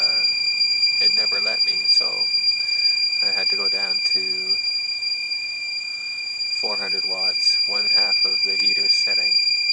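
Iliminator 1750 W inverter's low-voltage alarm sounding as one steady, unbroken high-pitched tone. It is the warning that the 12-volt battery bank has run down under load to about 10.6 volts, close to the inverter's low-voltage cutout.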